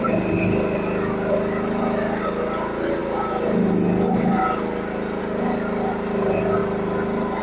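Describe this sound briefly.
Mini excavator engine running steadily, with its hydraulics at work as the arm moves through brush.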